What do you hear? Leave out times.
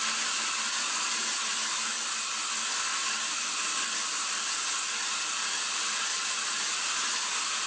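Powered spray machine running steadily: a constant hiss of spray with a fast, fine mechanical pulsing under it.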